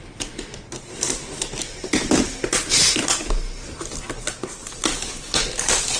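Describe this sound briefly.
Topps Museum Collection baseball card packs rustling and crinkling in the hands, with irregular crackles and tearing as a pack wrapper is ripped open.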